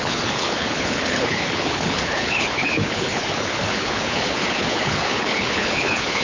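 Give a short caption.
Outdoor ambience.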